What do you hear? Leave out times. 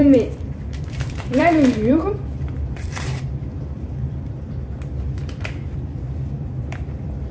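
A low steady hum, with a woman's voice speaking briefly a few times.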